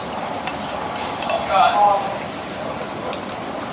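A metal spoon scraping and clinking lightly against a ceramic bowl a few times while scooping food. A brief voice is heard in the background about halfway through.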